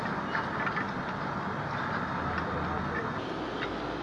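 A few light clicks and taps as the parts of an air-conditioner wall bracket are handled and fitted together, over steady background noise.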